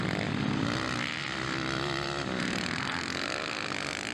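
Motocross bike engines revving hard, their pitch rising and falling as the riders accelerate and back off over the track's jumps. The sound drops out briefly twice near the end.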